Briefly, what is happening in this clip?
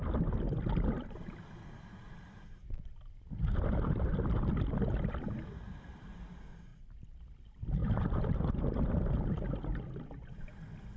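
Scuba diver's own breathing through a regulator, heard from a head-mounted camera underwater.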